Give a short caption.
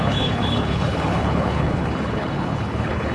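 Steady street noise: rain hiss and traffic rumble on a wet road.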